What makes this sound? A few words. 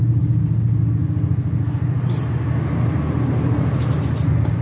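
magpie-robin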